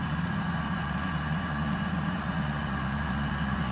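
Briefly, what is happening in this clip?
Deutsche Reichsbahn V100 (class 201/202) diesel-hydraulic locomotive running under power at the head of a freight train, its engine growing louder as it approaches.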